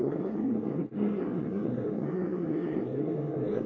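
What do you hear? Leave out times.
Offshore racing powerboat engines running flat out as the boats pass, a steady drone whose pitch wavers.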